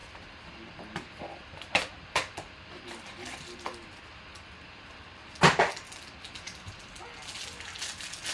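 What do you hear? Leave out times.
Cardboard trading-card box being opened by hand: sharp snaps and clicks of the cardboard.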